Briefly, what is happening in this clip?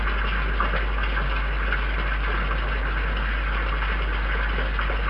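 Steady hiss and low hum from a night-vision security camera's microphone, with no distinct sounds standing out from it.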